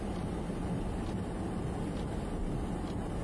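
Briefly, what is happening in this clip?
Muddy floodwater rushing and pouring down a street, a loud steady noise of running water.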